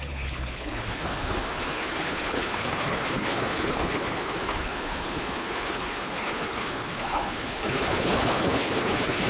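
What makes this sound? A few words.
surf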